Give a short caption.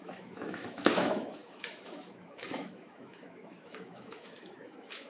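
Scissors cutting through packing tape on a corrugated cardboard box, with scattered clicks and rustles from the blades, tape and box flaps.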